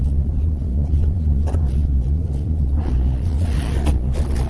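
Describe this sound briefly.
Fleece blankets and clothes rustling softly in a few brief swishes as they are handled and folded, over a steady low rumble.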